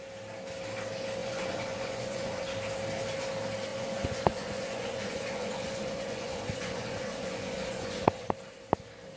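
Aquarium pump and water flow running: a steady rush of water over a constant hum. A sharp click about halfway through and three quick clicks near the end.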